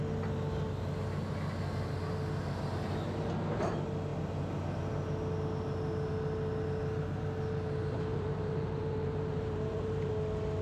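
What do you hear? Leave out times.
Amphibious excavator's diesel engine running steadily, with a higher whine that cuts in and out.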